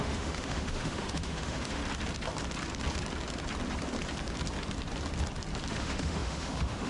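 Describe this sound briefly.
Steady rushing, splashing water noise from the sprays and wash along the side of a pole-and-line tuna boat, over a low rumble from the boat.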